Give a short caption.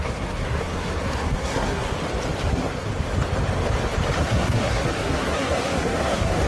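Wind buffeting the microphone in uneven gusts over a steady wash of sea waves.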